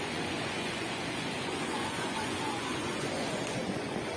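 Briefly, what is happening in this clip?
Steady rushing of a muddy stream running high and fast in flood, with faint voices and a few small knocks over it.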